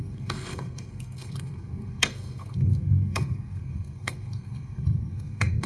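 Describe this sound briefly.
A metal ladle stirs pineapple chunks through hot water in a stainless steel pot, with the liquid churning and sloshing throughout.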